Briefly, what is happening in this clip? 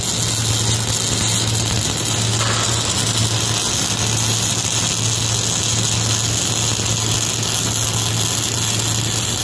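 Wire-feed welding arc running in one long continuous weld on heavy steel plate, steady, with a low hum underneath.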